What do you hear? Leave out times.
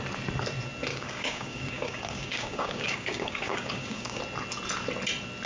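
Close-up eating sounds of two people eating with their hands: chewing, lip smacks and small wet clicks, one of them gnawing on a buffalo chicken wing.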